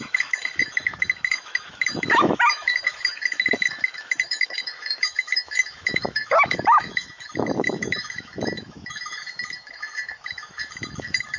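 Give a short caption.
Irregular animal calls, bleat- or yelp-like, with a bell jingling, over a steady high-pitched background.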